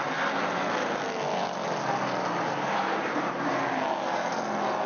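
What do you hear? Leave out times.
Several Super Stock race cars' engines running hard at racing speed, a loud steady din. Their pitch sweeps up and down over and over as the cars lap the oval and pass by.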